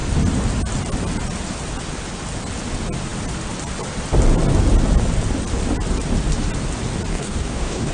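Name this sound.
thunderstorm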